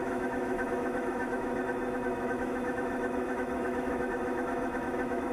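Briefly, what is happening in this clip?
Motor of an electric shaking (vibration) therapy apparatus running at a constant speed, a steady even hum with no change in pitch.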